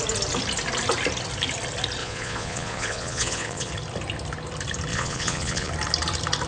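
Brewed herbal liquid poured from a pot through a fine-mesh metal strainer into a stainless steel bowl: a steady trickle of liquid with many small splashes and drips.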